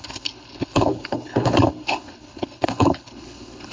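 A handful of sharp knocks or thumps on wood, irregularly spaced, about four in a few seconds.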